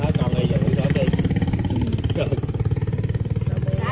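A motorcycle engine running steadily with a rapid, even beat. Faint voices can be heard behind it.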